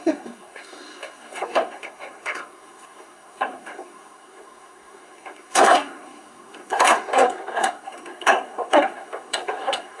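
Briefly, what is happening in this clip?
Metal hand tools clinking and knocking against each other and the tank while a heating element is worked loose from an electric water heater.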